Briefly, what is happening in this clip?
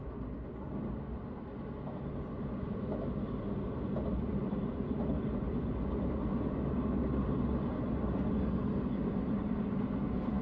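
Kintetsu electric train running on the rails.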